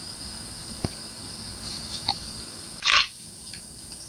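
Mostly quiet handling of a cast resin dish: two faint clicks, then one short tap just after three seconds in as the hard resin sakura dish is set down on the paper-covered work surface.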